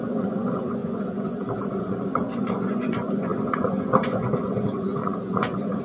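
Metal spoon working thick, melted rebatch soap in a glass measuring cup, with a few light clinks of the spoon against the glass, over water simmering in the double-boiler pot.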